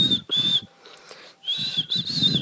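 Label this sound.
whistling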